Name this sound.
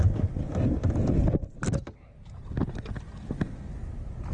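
handling noise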